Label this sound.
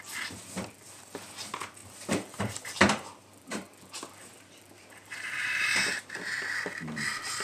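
pencil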